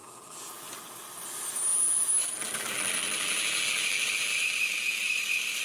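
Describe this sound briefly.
16mm-scale live-steam Baldwin 2-6-0 Mogul running free on a bench test on steam from a stationary boiler: a steady hiss of steam with the drivers and valve gear running fast.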